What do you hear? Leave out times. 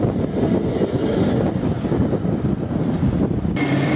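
CAF Urbos 3 low-floor tram running on its rails: steady wheel rumble and drive hum, with thin high whines and squeals of the wheels.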